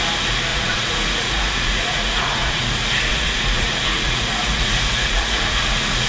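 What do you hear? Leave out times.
FlowRider wave machine running: a thin, fast sheet of pumped water rushing steadily up the padded ramp, a constant hissing roar of water with a low rumble underneath.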